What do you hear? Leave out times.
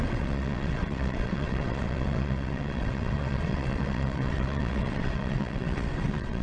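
Freight train of empty CSX phosphate hopper cars rolling past at speed: a steady, loud rumble of steel wheels on rail, with a clickety-clack of wheels over rail joints.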